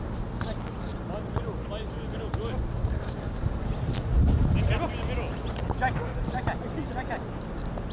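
A football being kicked during play: a few sharp, separate thuds, with faint shouts from players across the pitch in between.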